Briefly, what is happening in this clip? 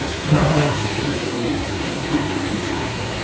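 Commercial chicken pressure fryer running sealed during a pressure-frying cycle: a steady mechanical hum.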